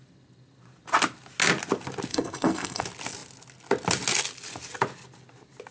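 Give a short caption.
Cardboard trading-card box and its wrapping being opened by hand: crinkling, tearing and rustling in several short bursts.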